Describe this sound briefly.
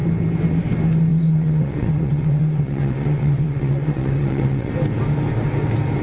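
Cabin noise of a McDonnell Douglas MD-80 rolling along the runway after landing.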